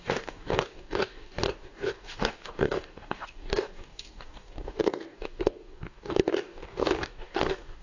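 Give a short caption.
Close-up crunching and chewing of a powder-coated sweet ice block.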